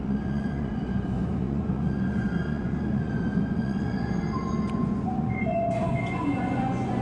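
Electric commuter train heard from the driver's cab, braking along the platform to a stop: a steady running rumble with thin squealing tones from wheels and brakes. A few short squeals at different pitches come near the end, and the low rumble drops away about five and a half seconds in as the train halts.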